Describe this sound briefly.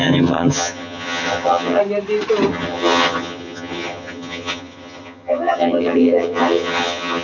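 Indistinct, quiet voices talking on and off, mixed with scattered short rustles and knocks from sacks being handled.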